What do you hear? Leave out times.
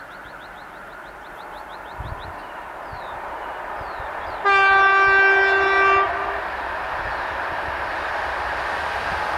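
The rush of an electric passenger train passing close by, with short horn toots.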